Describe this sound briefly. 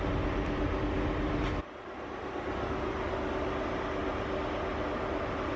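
Passenger train carriage interior noise.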